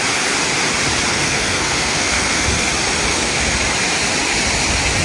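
Creek water rushing over rocks below, a steady, even hiss.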